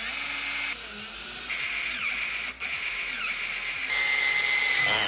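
Cordless drill boring a hole through soft aluminum angle, its motor whine shifting in pitch as the bit cuts. The drill pauses briefly about two and a half seconds in, then runs on and stops just before the end.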